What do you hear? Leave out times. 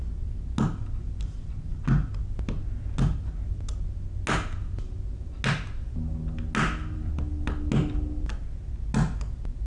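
Plastic LEGO bricks clicking as they are pressed together by hand.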